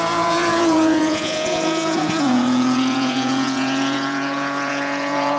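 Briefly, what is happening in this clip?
Datsun 280Z race car's engine running hard at high, steady revs.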